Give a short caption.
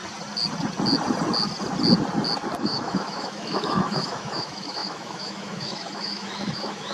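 A lion chewing a warthog carcass.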